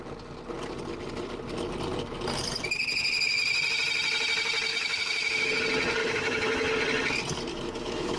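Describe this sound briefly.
Bench drill press running, its bit drilling into the metal lock cylinder of a 1960s Duncan Duplex parking meter.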